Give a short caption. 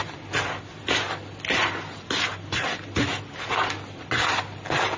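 A hand mixing and rubbing a dry flour, semolina and sugar mix with ghee in a plastic bowl.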